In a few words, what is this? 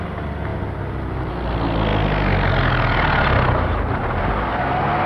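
car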